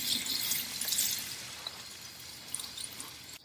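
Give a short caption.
Garden hose watering wand spraying water onto a potted plant, a steady hiss of spray.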